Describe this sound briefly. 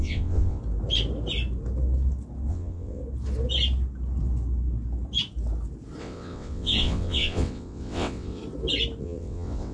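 Small birds chirping in short, separate chirps, often in quick pairs or threes, throughout.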